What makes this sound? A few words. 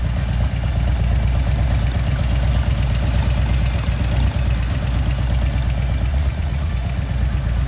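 motorcycle engine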